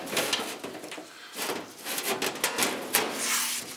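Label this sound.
sheet metal hammering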